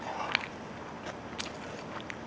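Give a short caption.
A person chewing and eating a last mouthful of fried rice, with scattered sharp clicks and small mouth and utensil noises over a steady low background hum.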